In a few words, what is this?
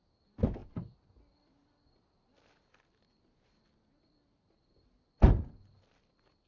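car door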